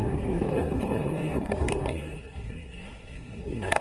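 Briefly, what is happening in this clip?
Dirt jump bike rolling down a dirt track.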